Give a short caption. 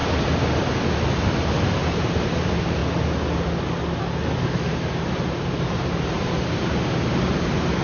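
Steady surf and wind noise off the Gulf, with a low, steady hum underneath that swells and fades slightly.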